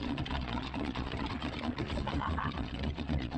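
Hand water pumps worked fast, water gushing and splashing down the troughs of a duck-race game, with many quick clacks and splashes over a steady low hum.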